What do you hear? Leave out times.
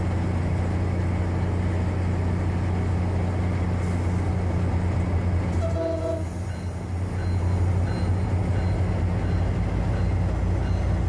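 MARC commuter train's diesel locomotive running with a steady low drone as the train slows and stands at the platform.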